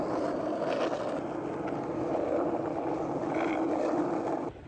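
Skateboard wheels rolling over a painted asphalt path: a loud, steady rumble that cuts off suddenly near the end.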